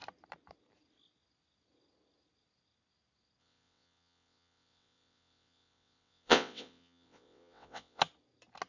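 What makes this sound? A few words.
rifle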